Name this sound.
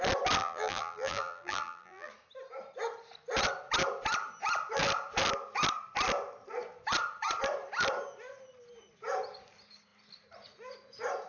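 dog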